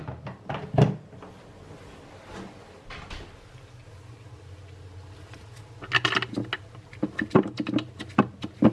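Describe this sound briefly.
Plastic knocking and clattering as a washing machine's pulsator is slid down into the tub.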